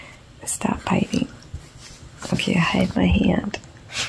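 A woman's soft, whispered voice in two short stretches, about a second in and again in the second half.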